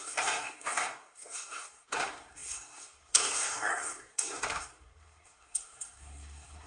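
A metal spatula scraping and stirring through a thick spice paste in a metal kadai, with a quick run of scrapes and knocks against the pan that stops about five seconds in. The masala is being fried down (kosha) until cooked.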